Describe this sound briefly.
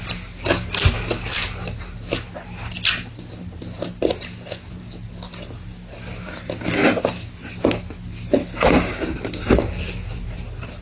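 A person chewing and eating grilled chicken and vegetables with their mouth close to the microphone: irregular sharp clicks throughout.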